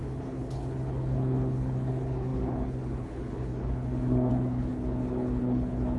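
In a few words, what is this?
diesel locomotive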